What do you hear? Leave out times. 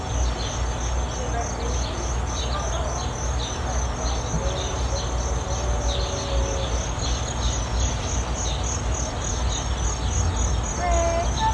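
Insects chirping in a steady, even pulse over a low, steady rumble.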